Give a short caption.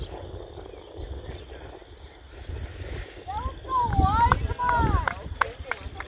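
Wind buffeting the microphone in gusts.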